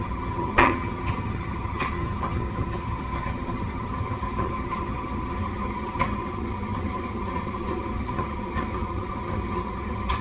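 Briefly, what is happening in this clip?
Scattered light clicks and knocks of kitchen utensils on a wooden cutting board and counter, over a steady hum.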